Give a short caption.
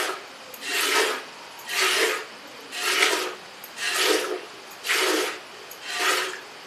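Milk squirting by hand from a cow's teats into a steel pail.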